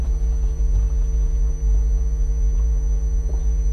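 Steady electrical mains hum on the microphone and PA feed, with a few faint knocks of movement at the podium microphone.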